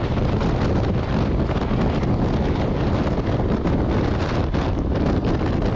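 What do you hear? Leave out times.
Wind rushing over the microphone, mixed with the running noise of a Mumbai fast local electric train at speed; loud and steady, with no change.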